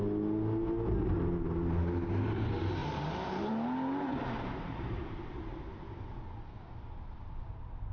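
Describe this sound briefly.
Supercar engines accelerating hard along a city street, their pitch climbing sharply through the revs several times.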